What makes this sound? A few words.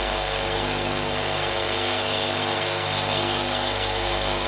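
birds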